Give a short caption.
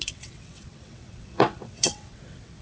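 Small metal parts of a spinning reel, its pinion gear and ball bearing, being handled and worked apart.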